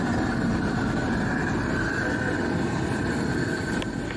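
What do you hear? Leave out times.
LPG gas torch running steadily, its flame played over a steel bicycle frame to burn the paint off.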